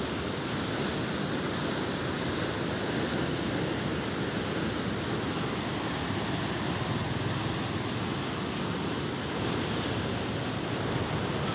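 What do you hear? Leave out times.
Muddy river in flood after heavy rain, a fast torrent rushing and churning below a bridge.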